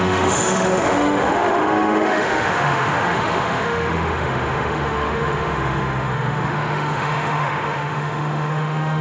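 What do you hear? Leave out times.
Car engines revving and accelerating through the gears, pitch climbing and dropping again several times over steady road noise.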